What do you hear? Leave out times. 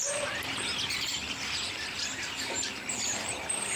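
A group of common starlings singing together in a chorus: a continuous tangle of high whistles and rising and falling slurs, with short runs of lower warbling notes now and then.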